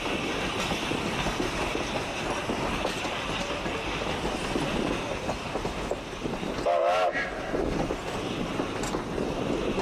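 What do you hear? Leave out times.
Durango & Silverton narrow-gauge steam train rolling past: a steady rumble and clatter of the cars on the rails. Late on, a short wavering tone stands out briefly over the clatter.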